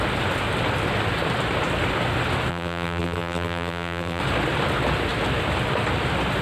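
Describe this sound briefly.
Steady heavy rain falling on a paved yard, its puddles and the surrounding foliage: an even hiss of rain with scattered drops standing out.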